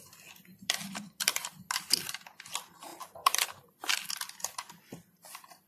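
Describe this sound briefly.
Chrome hand-held shower head being screwed by hand onto the nut of its flexible metal hose: faint, irregular clicks and scrapes of the threaded fitting and the ribbed metal hose.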